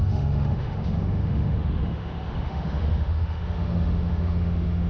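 Rollback tow truck running while its hydraulics tilt and slide the flatbed back: a steady low engine drone with a steady hum over it.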